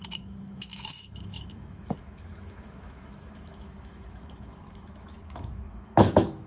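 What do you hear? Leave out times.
Glass and kitchen utensils clinking and tapping.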